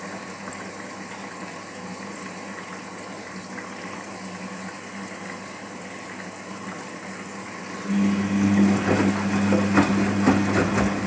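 Daewoo DWD-FT1013 front-loading washing machine in the wash phase of a quick 40°C programme. After a faint hum, the drum motor starts about eight seconds in and turns the drum for about four seconds, with a steady hum and the sloshing of water and wet laundry, then stops.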